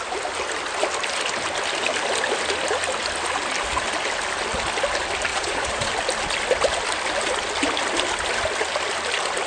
Water stream at the Jerusalem Botanical Gardens